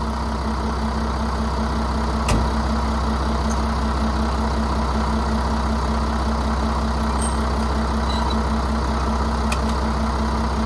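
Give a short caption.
Ford medium-duty dump truck's engine idling steadily.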